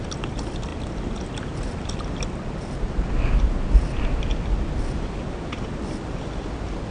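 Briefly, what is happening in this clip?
Water trickling steadily.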